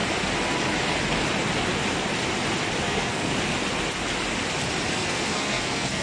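Heavy rain pouring steadily, a dense, even hiss with no let-up.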